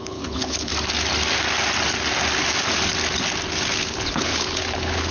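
Rustling of plastic sheeting and outdoor wind noise on the microphone, with scattered small clicks, coming up about half a second in after a near-silent start.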